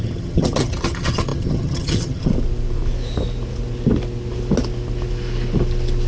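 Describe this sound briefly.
Footsteps crunching on ice-glazed snow and ground: scattered, irregular crunches over a faint steady hum.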